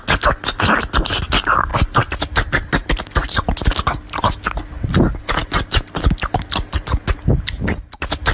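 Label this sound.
dog paws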